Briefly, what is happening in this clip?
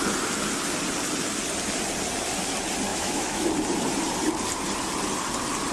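Wind howling: a steady rushing noise with a faint whistling tone that drifts slowly in pitch, and low gusts swelling now and then.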